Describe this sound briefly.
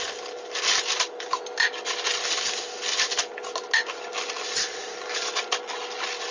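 Feed sacks rustling and a plastic tub knocking as bags of grain and seed are lifted and moved.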